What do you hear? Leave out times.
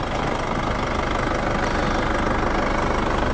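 Opel Antara's 2.2 CDTI four-cylinder turbodiesel idling steadily.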